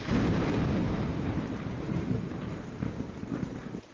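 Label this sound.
thunderstorm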